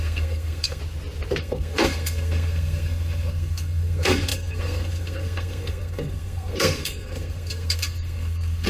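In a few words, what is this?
staple gun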